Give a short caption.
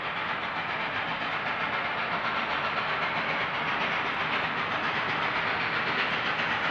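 Steam train running: a steady, dense mix of wheels on the rails and steam.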